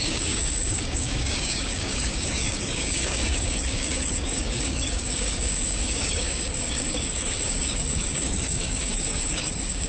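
Steady rumble and noise of a vehicle running and on the move, with a thin steady high tone over it.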